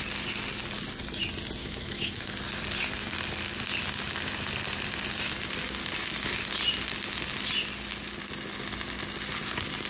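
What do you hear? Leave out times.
Egg mixture sizzling and crackling in a nonstick frying pan cooked without oil, over a steady low hum.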